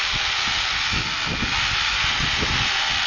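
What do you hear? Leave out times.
Electric drill boring a mounting hole, starting abruptly with its motor pitch rising as it spins up.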